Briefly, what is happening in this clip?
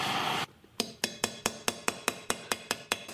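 A MAPP gas torch burns with a steady rushing noise, heating the eye of an axe head. In between, a ball-peen hammer strikes the hot eye against a sledgehammer head used as an anvil, metal on metal, to beat the dented, mushroomed eye back out flat.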